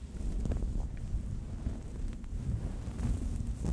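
Soft fabric rubbed and scrunched against the microphone: a low, muffled rumble with a few small crackles and clicks scattered through it.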